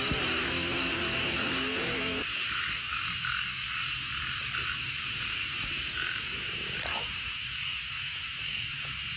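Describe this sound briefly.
A steady chorus of frogs calling.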